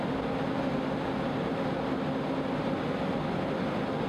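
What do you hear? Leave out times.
Wind tunnel fan running in a high-wind test: a steady, loud rush of air with a constant hum.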